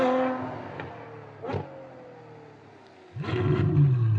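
BMW M4 GTS twin-turbo straight-six engine and exhaust: a loud high-rev note that falls slowly in pitch and fades as the car pulls away, with a single sharp crack about one and a half seconds in. Near the end a second loud burst of revving starts, climbing and dropping in pitch.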